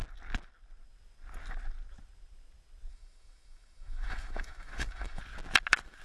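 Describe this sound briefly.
Water sloshing and gurgling around a swimming dog, heard through a GoPro housing mounted on its back, with a low rumble and many sharp taps against the case.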